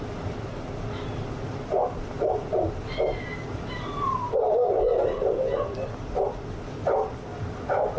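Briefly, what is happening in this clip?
A dog barking over and over in runs of quick barks.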